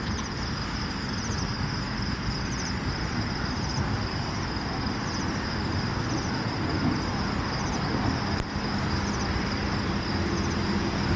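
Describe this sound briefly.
Open-air tree-park ambience: a steady high-pitched insect drone over a low rumble of distant traffic.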